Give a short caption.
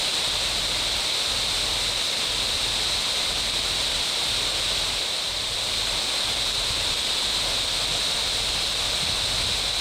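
Water pouring over a check dam into the pool below.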